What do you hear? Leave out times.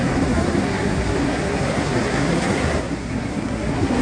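Sea surf breaking and washing over concrete breakwater blocks: a steady rush of waves.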